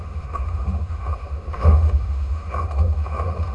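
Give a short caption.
Water rushing past the bow of the Futura sailing trimaran under way, with a low, uneven wind rumble on the microphone and a few louder wave slaps.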